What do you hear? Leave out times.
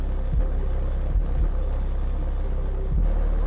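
Skar Audio VXF-12 D4 12-inch subwoofer in a Skar SK1X12V box playing a steady, very deep bass note at full power, driven at about 1,290 watts into 4.6 ohms. Irregular short thumps come through over the top of it.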